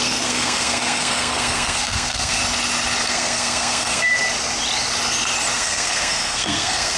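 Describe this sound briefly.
1/10-scale electric RC Formula 1 car (TRG109) lapping a track: its motor whine rises in pitch on the straights and falls away into the corners, again and again.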